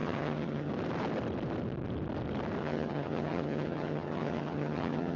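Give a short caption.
Loud, steady roar of freefall wind blasting over a skydiver's camera microphone.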